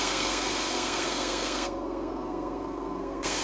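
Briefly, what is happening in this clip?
Stainless steel pipe vibrating under an ultrasonic probe driven with a combined sound-and-ultrasound signal.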